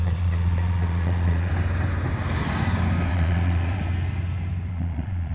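Japanese level-crossing warning bell ringing while the lamps flash, over train running noise that swells about two seconds in and fades away, with a steady low rumble underneath.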